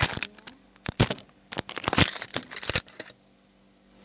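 Crinkling and rustling of handled packaging, in quick irregular bursts for about three seconds, then it stops.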